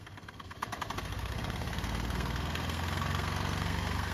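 Hatz fiPMG diesel DC generator starting: the engine fires about a second in and builds up to a steady run.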